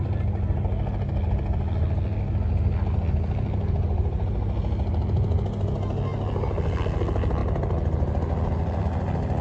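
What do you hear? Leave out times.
Helicopter running steadily nearby, a continuous low rotor and engine rumble.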